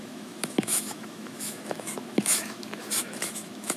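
Apple Pencil tip tapping and sliding on an iPad Pro's glass screen, faint. There are two sharp taps, about half a second in and just past halfway, with brief soft scratches between.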